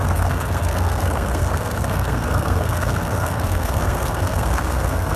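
Coconut chicken curry bubbling at a boil in a pan, a steady bubbling hiss with a low hum underneath.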